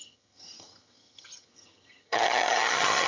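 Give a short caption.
A few faint clinks from a spoon in a small bowl.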